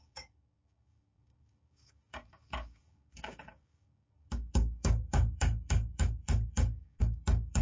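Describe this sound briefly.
Hammer tapping a punch to drive the pins out of a rusty antique pocket knife's handle, metal striking metal.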